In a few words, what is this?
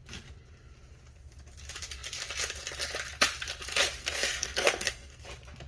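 card pack wrapper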